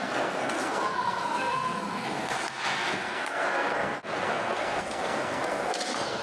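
Skateboard rolling across skatepark ramps and a ledge, with a few sharp knocks of the board, over a steady chatter of voices echoing in a large hall.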